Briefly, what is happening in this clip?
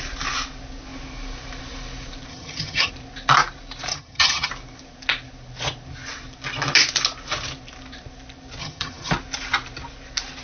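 White glue slime mixed with Model Magic clay being kneaded, pressed and stretched by hand: wet squishing with irregular sharp clicks and pops from trapped air.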